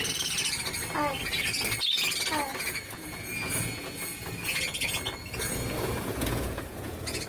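Budgerigars chirping and chattering in short high calls, with one sharp, loud chirp about one and a half seconds in, and a flutter of wings as a bird takes off from the feeding dish.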